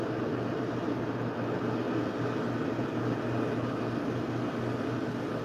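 Steady, even background hum with a low drone and no distinct events.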